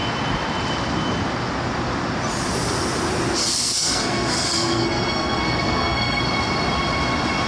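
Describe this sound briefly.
Transperth B-series electric multiple unit pulling out of a station.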